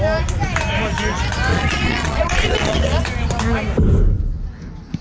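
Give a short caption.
Indistinct voices of players and spectators calling out at a youth baseball game, over a steady low rumble.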